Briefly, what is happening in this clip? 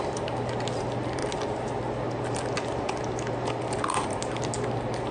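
A small dog crunching dry kibble.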